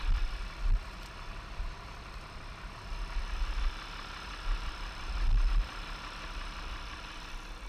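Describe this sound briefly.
Irregular low thumps and bumps as a large tractor dual tire is rolled and handled by hand, over a steady engine hum.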